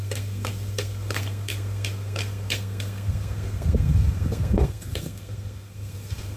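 Mouth and drinking clicks, about three a second, as a man drinks from a clear plastic tub over the steady hum of an electric fan. Then the plastic tub and spoon are handled with a few low bumps and one sharp knock about four and a half seconds in.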